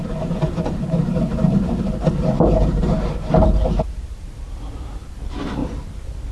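Small wire brush scrubbing old grease off metal window-regulator parts inside a car door, a rasping scrape in repeated strokes that stops about four seconds in.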